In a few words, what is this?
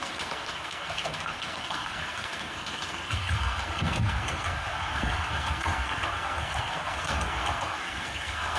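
model train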